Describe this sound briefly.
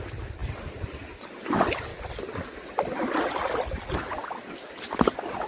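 Shallow river water sloshing and splashing at the rocks by his feet, in a few louder splashes, over the rumble of wind on the microphone.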